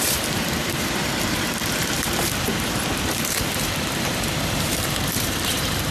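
Plastic wrap and paper packaging crinkling and tearing as they are pulled open by hand, over a steady low background rumble, with one sharp click a little over one and a half seconds in.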